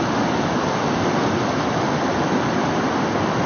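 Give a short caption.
A shallow, fast-flowing river rushing over rocks and boulders: a steady rush of water.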